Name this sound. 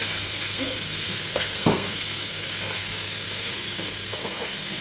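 frying food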